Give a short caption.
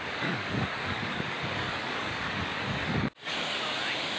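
Waterfall pouring into its plunge pool: a loud, steady rush of falling water.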